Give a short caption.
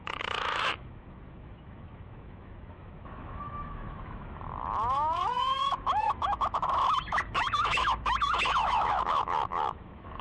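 Male pink-necked green pigeon (punai gading) calling, a lure call for drawing in wild green pigeons. There are two loud phrases of rising whistled notes that run into a fast warbling series.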